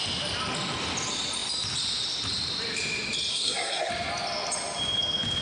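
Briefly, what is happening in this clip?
Basketball bouncing on a hardwood gym floor during play, with players' voices calling out, echoing in a large hall.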